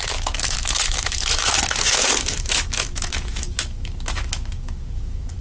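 A Topps baseball card pack's wrapper being torn open and crinkled, with a dense crackle that is loudest about two seconds in, then a few lighter crinkles and clicks as the cards come out.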